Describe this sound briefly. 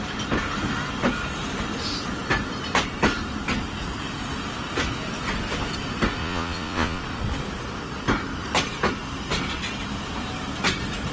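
Pakistan Railways passenger coaches rolling past as the train pulls into the station, a steady rumble with the wheels clacking irregularly over the rail joints.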